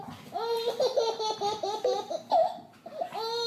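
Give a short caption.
A baby laughing in repeated peals, one burst of laughter after another.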